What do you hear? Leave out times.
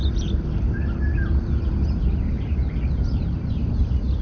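Outdoor waterside ambience.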